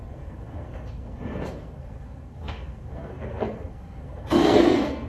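A man breathing hard while pressing a barbell on an incline bench: a few faint short breaths, then a loud forced exhale about four and a half seconds in.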